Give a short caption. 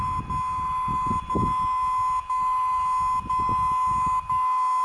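A homebrew superheterodyne VLF/longwave pocket receiver sounding a steady 1 kHz beat tone from a received station's carrier, passed by its narrow 1 kHz audio filter.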